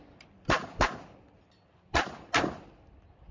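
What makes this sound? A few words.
gunshot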